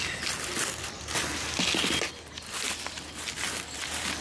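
Packaging crinkling and rustling as breakfast portion packs (chocolate-sprinkle sticks, margarine cups) are rummaged through and picked up from a basket, in irregular short crackles.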